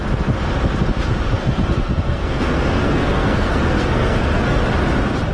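Four-wheel drive driving along a sand beach, heard from a camera mounted on the vehicle's body: a loud, steady rush of wind and road noise.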